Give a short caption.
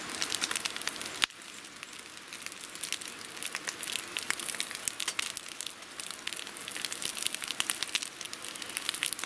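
Ham and a freshly cracked egg frying in a small folding frying pan over a wood fire.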